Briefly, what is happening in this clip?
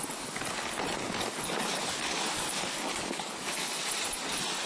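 A dog sled running behind its husky team on a snow trail: a steady hiss of the runners over the snow with irregular knocks and rattles from the sled and the dogs' running.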